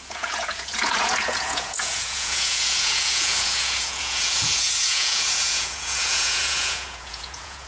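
Freshly brazed copper joint hissing and sizzling as a wet rag is pressed onto it, the water flashing to steam in several surges for about seven seconds, then dying away. A single sharp tick comes about one and a half seconds in.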